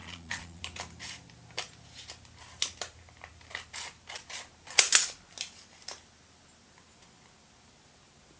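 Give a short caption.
Scissors cutting thin aluminium drink-can sheet: a run of irregular sharp snips and crinkling clicks of the metal, a few of them much louder.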